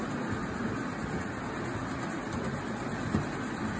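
5-inch gauge 0-4-0 miniature steam locomotive and its train running along the track, a steady rattling run of wheels on rail with one sharp click a little over three seconds in.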